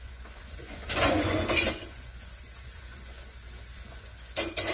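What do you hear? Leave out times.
Cooking utensils and a pot being handled.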